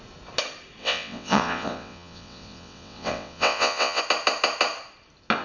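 Hand tools clinking against the carburetor of a Honda GCV190 mower engine. A few scattered metal clinks come first, then a quick, even run of about nine clicks at roughly seven a second, and another clatter near the end.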